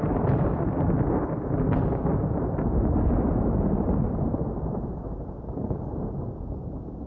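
Rolling thunder rumbling, with a few sharp cracks in the first two seconds, then slowly dying away and growing duller.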